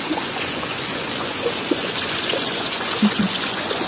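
Steady rain with rainwater running and trickling, and scattered drips and splashes.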